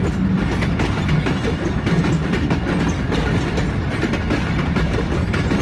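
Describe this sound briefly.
Freight train of steel tank wagons rolling past close by: a steady, loud rumble of wheels on the rails, with a continuous clickety-clack of wheels over the rail joints.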